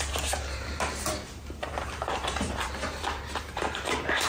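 Cardboard phone packaging being handled: scattered light scrapes, taps and rustles as an inner box slides out of its cardboard sleeve.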